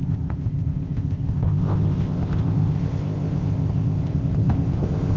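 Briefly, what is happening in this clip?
Off-road vehicle engine running at a low, steady speed as it crawls along a rocky dirt trail.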